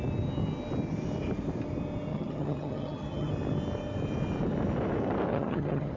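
Strong wind buffeting the microphone: a steady low rumble, with faint thin high tones in the first few seconds.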